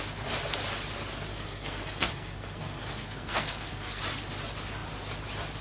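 Steady low background hum with a few short clicks, the sharpest a little over one and a half seconds in.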